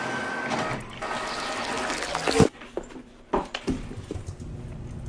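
Printer running as it prints and feeds out a sheet: a steady mechanical whir with a faint high tone, with a brief pause partway, stopping with a sharp clunk about two and a half seconds in. A few faint clicks follow.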